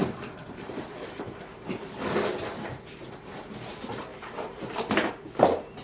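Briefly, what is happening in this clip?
Cardboard box and packing being handled and pulled apart: rustling and scraping.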